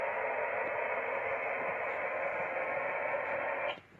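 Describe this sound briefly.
Radio static.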